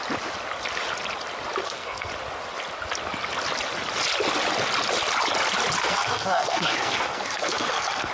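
Shallow river water flowing and gurgling over stones, growing louder and closer about halfway through.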